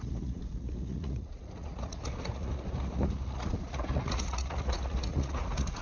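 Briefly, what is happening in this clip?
Downhill mountain bike descending a rough dirt trail: a low rumble of wind on the microphone and tyres on dirt.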